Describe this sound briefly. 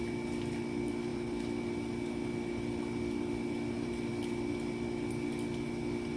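A small dog gnawing a chew stick: faint, scattered clicks and wet squishing over a steady hum with a faint high whine.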